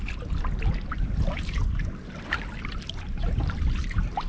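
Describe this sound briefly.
Sea kayak being paddled through calm sea water: a wooden paddle blade dipping and pulling through the water, with splashes, drips off the blade and water trickling along the hull.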